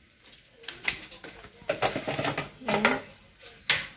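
Kitchen utensils clinking and knocking as they are handled: a few separate light knocks, with a sharper one near the end.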